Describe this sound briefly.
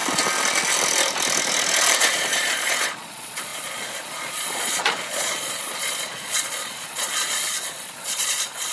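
A turning tool cutting a wood-and-blue-resin blank spinning on a wood lathe.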